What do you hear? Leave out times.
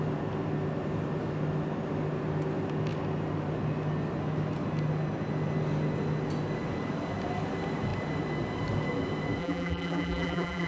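12-car Southern class 377 Electrostar electric multiple unit pulling away.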